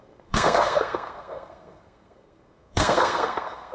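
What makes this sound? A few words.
shotgun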